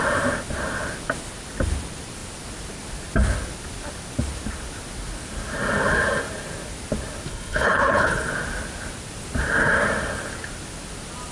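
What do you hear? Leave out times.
Ambient sound of an amateur football match.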